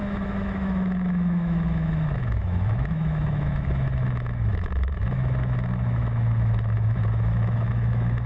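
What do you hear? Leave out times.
Honda CBR600 inline-four engine pulling a motorcycle along at road speed, over a steady rush of wind.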